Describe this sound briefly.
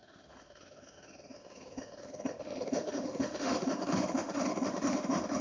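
Toy remote-control army tank running with a faint steady engine hum.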